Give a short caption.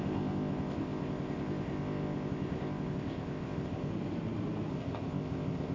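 Cabin noise of a Boeing 737-800 from a window seat: its CFM56 jet engines and the airflow make a loud, steady rumble.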